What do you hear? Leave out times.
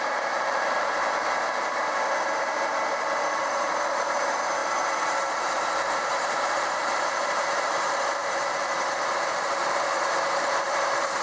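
Drill press running steadily, its cutter cutting into a part clamped in a machine vise. The level dips briefly a few times.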